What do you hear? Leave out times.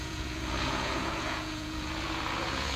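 MSH Protos Max V2 electric RC helicopter in flight, its main rotor and motor giving a steady whine.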